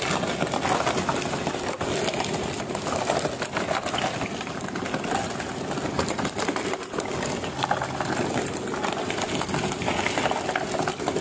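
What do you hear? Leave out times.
Engine running steadily aboard a bagang lift-net fishing boat: a constant hum under a dense wash of noise, with a lower drone that comes and goes and an occasional knock.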